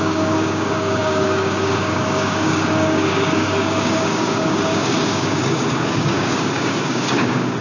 berlin - eisfabrikskelett
eisfabrik, skelett, deconstruction, TLG, monument, monumental care, veb kuehlhaeuser